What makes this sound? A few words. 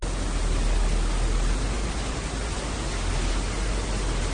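floodwater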